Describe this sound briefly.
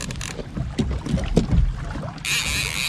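Fishing reel drag buzzing as a hooked fish pulls line off.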